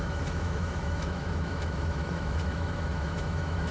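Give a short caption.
Steady low rumble of idling engines, with a faint steady whine over it and a few light ticks.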